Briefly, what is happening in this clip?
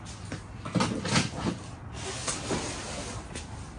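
Scattered light clicks, knocks and rustling of vintage toy train cars being handled.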